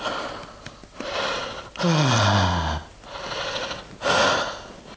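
A man breathing heavily in and out, about five breaths, with a low groan falling in pitch on the loudest breath about two seconds in.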